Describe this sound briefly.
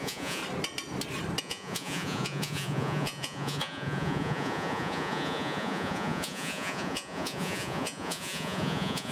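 Long flat metal spatula striking and scraping a large tawa griddle as an egg mixture is chopped up.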